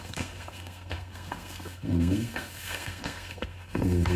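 Sheets of printed paper rustling and crackling as they are handled, with scattered short crinkles. A voice murmurs briefly twice, about two seconds in and, louder, near the end.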